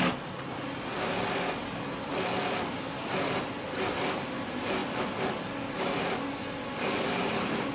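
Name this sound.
sewing machine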